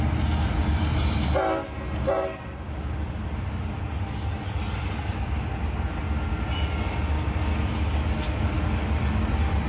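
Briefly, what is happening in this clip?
Diesel locomotives at the head of a BNSF freight train passing close by, their engines running with a steady low drone.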